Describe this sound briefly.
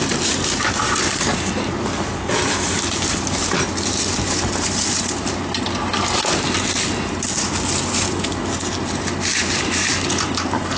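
Rustling and crinkling of flower stems and leaves being handled and pushed into a vase arrangement, with irregular light taps and clicks throughout.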